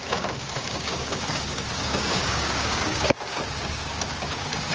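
Steady hiss and patter of rain and hail falling around a vehicle driving on a hail-covered road, with a short click and dip about three seconds in.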